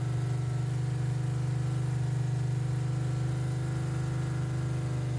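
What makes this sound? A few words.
car engine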